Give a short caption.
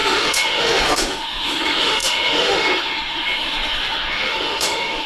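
Honestly Cute push-along toy vacuum cleaner running its realistic vacuum sound as it is pushed over carpet: a steady whir, with a few sharp clicks.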